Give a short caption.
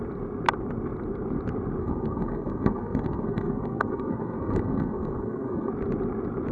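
Steady low rumble of a bicycle rolling along a rough, cracked asphalt lane, with a few sharp knocks as it goes.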